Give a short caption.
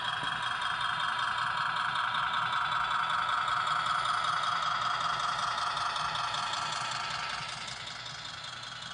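Model train running past: the Kansas City Southern ES44 diesel locomotive model is loudest as it passes close.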